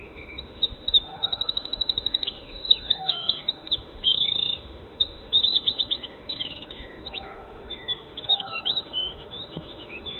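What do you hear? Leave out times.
Many small birds chirping and trilling in quick, overlapping calls.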